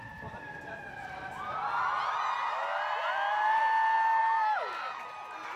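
Emergency vehicle siren on the street: several gliding tones rise about one and a half seconds in, hold high, then drop away about four and a half seconds in.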